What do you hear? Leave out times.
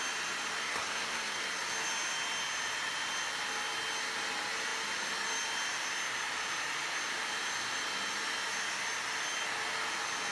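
Cordless stick vacuum cleaner running steadily with a high whine, its floor head being run over a cat's fur. A few faint knocks.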